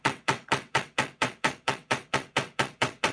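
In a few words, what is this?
mallet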